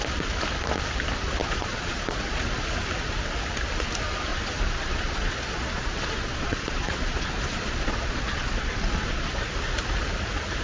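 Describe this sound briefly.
Heavy rain falling steadily.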